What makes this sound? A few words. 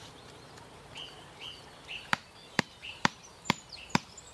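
forest ambience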